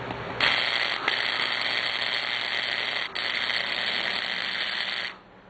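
Wire-feed welding arc crackling as a steel fence-rail leg is welded onto a propane tank. It starts about half a second in, breaks off briefly twice, and cuts off suddenly near the end.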